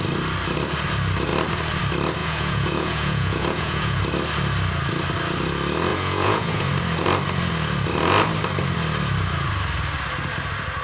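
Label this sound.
motorcycle engine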